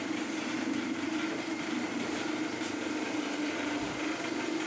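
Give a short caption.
Electric bagel-forming machine running with a steady motor hum as dough balls are fed through it and rolled into rings.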